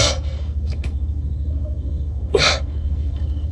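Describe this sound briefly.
Three short, sharp breathy bursts, like hard exhales or sniffs from a person close to the microphone, over a steady low rumble.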